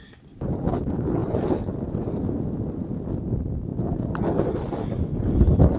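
Wind buffeting the microphone: a loud, steady low rumble that starts suddenly about half a second in.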